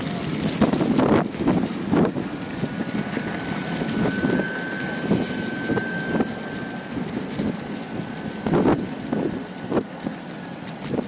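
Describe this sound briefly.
Small wheels of electric scooters and electric skateboards rolling on asphalt, a steady rumble with wind on the microphone and short knocks as the wheels cross joints and bumps.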